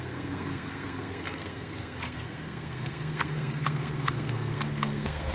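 Steady low room hum with about half a dozen light, sharp clicks scattered through it. Near the end it cuts abruptly to a louder low rumble, like wind on the microphone.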